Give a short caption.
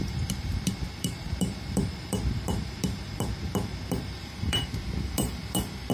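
Dry lumps of multani mitti (fuller's earth clay) struck and crushed with a hand-held metal object.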